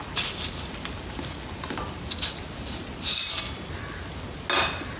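Blocks of dry instant noodles being dropped into a pan of boiling water with diced carrot: scattered light crackles and small splashes, a brief hiss a little past three seconds in, and one sharper knock near the end.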